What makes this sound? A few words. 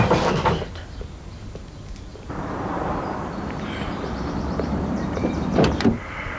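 door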